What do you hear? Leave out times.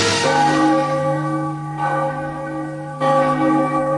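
A church bell tolling slowly.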